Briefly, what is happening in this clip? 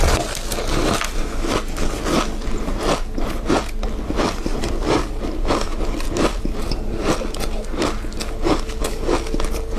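Close-miked biting and chewing of packed shaved ice dusted with matcha powder: a rapid, continuous run of crunches.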